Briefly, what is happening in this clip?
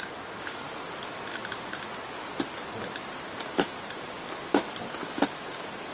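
Irregular sharp clicks and taps.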